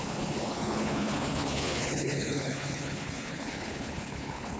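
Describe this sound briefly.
A motor vehicle passes close by on the road.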